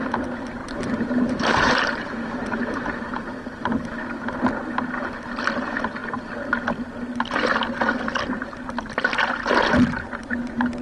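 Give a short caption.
A surfski running through rough water: a steady wash of water rushing and splashing along the hull, broken by several louder splashes.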